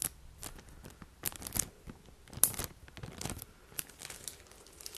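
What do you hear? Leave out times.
Packaging bags being handled and packed together, crinkling and rustling in irregular bursts.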